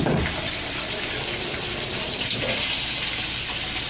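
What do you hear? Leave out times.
Vinegar pouring in a stream into a pot of chicken livers and gizzards, splashing into the cooking liquid.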